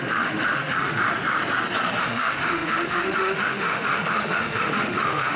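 Sound-fitted 00 gauge model steam locomotive chuffing steadily, about four beats a second, as it runs slowly.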